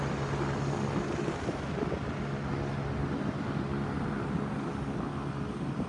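Light single-engine propeller plane's piston engine running at low power as the plane lands and rolls out, a steady drone.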